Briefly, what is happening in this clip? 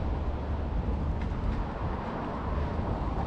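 City street traffic: motor vehicles passing on the road, over a steady low rumble.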